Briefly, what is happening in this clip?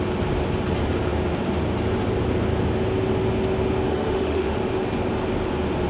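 Iveco Crossway LE CNG bus's natural-gas engine idling at a standstill, with a steady whine that steps up and back down in pitch a few times.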